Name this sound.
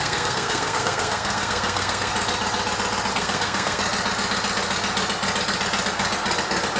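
motorcycle engine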